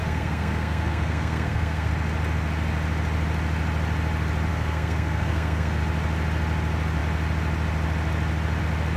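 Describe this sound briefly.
Heavy diesel truck engine running at a steady speed, a constant low drone with no revving.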